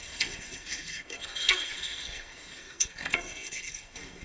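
Cutting wire sawn through the adhesive bead holding a camper van's large glass window, rasping in uneven strokes with a few sharp clicks and clinks.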